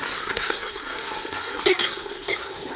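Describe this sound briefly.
Onions frying in hot ghee and oil with a steady sizzle, and a ladle stirring and scraping against the pan a few times.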